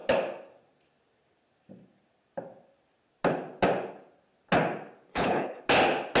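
Hammer blows knocking an OSB wall panel into place: two strikes, a pause with two light taps, then six hard blows in quick succession, the last ones the loudest.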